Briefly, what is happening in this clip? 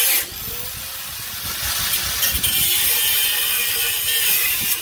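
Corded Hyper Tough angle grinder with a cutoff wheel cutting through the old riveted grass-chute bracket on a rusty steel mower deck: a harsh, high grinding hiss over the motor's whine. It breaks off and picks up again several times.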